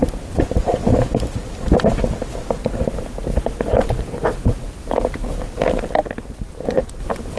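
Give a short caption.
Muffled underwater gurgling and sloshing, with irregular clicks and knocks, picked up by a camera held underwater as it is moved through the water.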